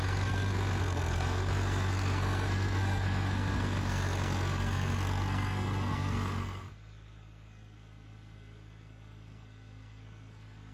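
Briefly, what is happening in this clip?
McCormick C70 tractor's diesel engine running with a steady drone.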